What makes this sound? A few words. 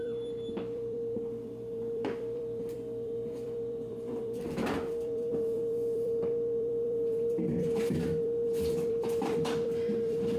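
tone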